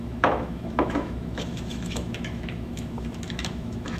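Handling a roll of rubber mastic tape and its paper backing: two sharp noises about half a second apart near the start, then light crackling and clicking.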